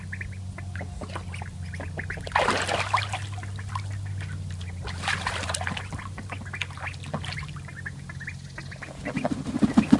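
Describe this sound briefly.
Ducks quacking and splashing in a shallow plastic wading pool.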